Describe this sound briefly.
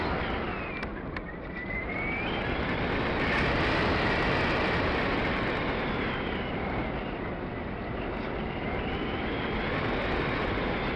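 Loud rushing wind and propeller noise over a small camera mounted on the wing of a Parkzone Radian electric glider in flight, with the high whine of its electric motor rising and falling in pitch.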